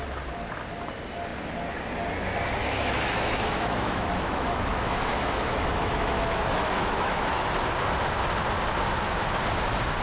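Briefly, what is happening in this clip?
Car driving on city streets.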